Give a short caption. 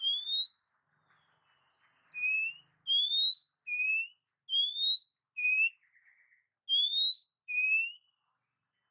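Oriental magpie-robin (kacer) singing. It opens with a burst of rapid, varied chattering notes.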